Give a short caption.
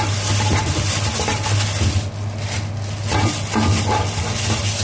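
Plastic-gloved hands rustling and shifting potato slices in a ceramic baking dish, in short irregular bursts of crinkling and soft taps, with a steady low hum underneath.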